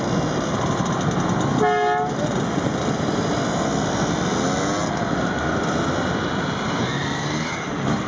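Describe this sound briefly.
Several two-stroke vintage scooter engines running and revving as scooters ride past one after another.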